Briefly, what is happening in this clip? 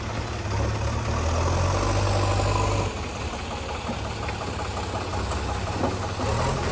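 JCB 3DX backhoe loader's diesel engine running under load as it works its loader bucket, the engine note rising and falling several times.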